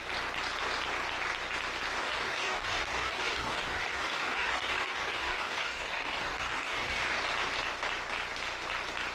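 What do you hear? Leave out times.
Large crowd applauding, many hands clapping in a steady, sustained ovation.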